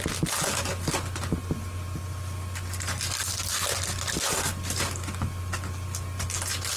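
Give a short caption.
Foil wrappers of baseball card packs being torn open and crinkled, in irregular bursts of crackling with short pauses between them.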